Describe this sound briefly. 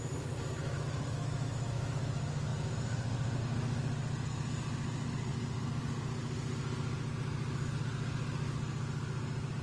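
Diesel freight locomotives of a CSX train passing, their engines a loud, steady drone that slowly fades as they move off.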